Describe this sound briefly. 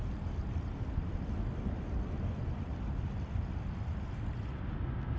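Wind buffeting the microphone outdoors: a steady low rumble with hiss above it.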